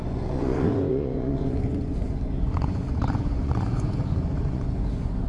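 Motorcycle engines running at low road speed with wind rumble on the bike-mounted microphone, as the bikes slow toward a stop.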